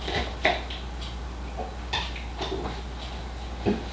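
About half a dozen light, irregular clinks and taps of tableware on a surface.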